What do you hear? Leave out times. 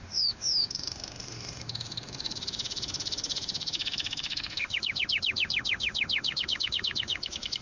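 Domestic canary singing: a few short down-slurred notes.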